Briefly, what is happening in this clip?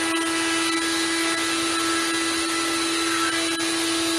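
Ninja blender motor running at full speed, chopping cauliflower into rice.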